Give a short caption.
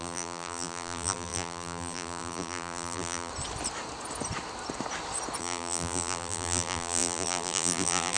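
Hoofbeats of a ridden Percheron paint gelding on a dirt arena.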